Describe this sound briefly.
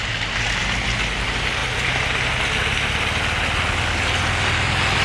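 Off-road 4x4 engines running as the vehicles drive along a slushy, icy snow track.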